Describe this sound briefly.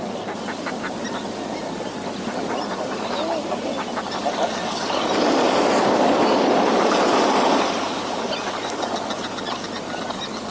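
Sea waves washing in on a rocky shore below cliffs.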